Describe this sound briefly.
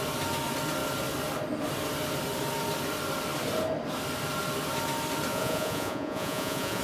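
Roland wide-format printer running a print job.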